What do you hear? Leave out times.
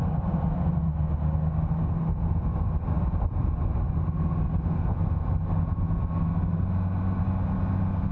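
A motor vehicle driving along a road: a steady low engine drone mixed with road noise, unchanging throughout.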